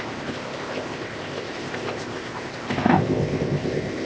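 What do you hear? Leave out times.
Shallow river running over rocks.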